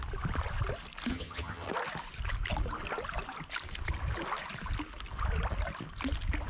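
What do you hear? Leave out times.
Kayak paddle strokes in calm lake water: repeated dips, splashes and drips from the blades as the kayak glides.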